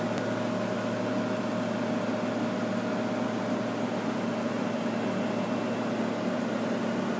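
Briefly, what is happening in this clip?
Pilatus PC-12 single-engine turboprop heard from inside the cockpit in level cruise: a steady low propeller and engine drone with a hum over it, unchanging throughout.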